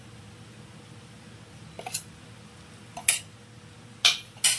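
A handful of short, sharp clicks and taps of steel kitchen utensils: a spoon, the steel mixer-grinder jar and a steel plate. The loudest taps come about three and a half and four and a half seconds in, over a steady low hum.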